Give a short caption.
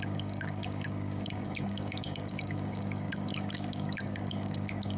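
Aquarium air bubbler bubbling, with a rapid, irregular patter of bubbles breaking at the water surface, over the steady low hum and vibration of a fish tank filter.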